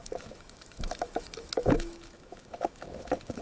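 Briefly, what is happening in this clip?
Underwater sound heard through a camera housing.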